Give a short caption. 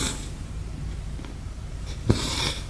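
Embroidery floss drawn through cross-stitch canvas.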